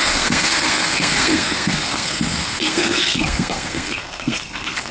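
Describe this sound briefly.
Water hitting hot oil and ground spices in a metal wok sizzles loudly, with a spatula knocking and scraping against the pan as the masala is stirred; the water is added to keep the spices from burning.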